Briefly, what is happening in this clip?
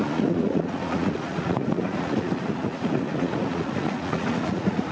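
Miniature ride-on train running steadily along its track, heard from aboard one of its open cars: a continuous noise of wheels on rails with a few faint clicks.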